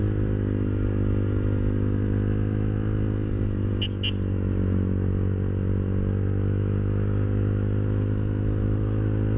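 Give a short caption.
Yamaha Vixion's single-cylinder four-stroke engine running at a steady cruising speed on the road, heard from the rider's seat with wind noise.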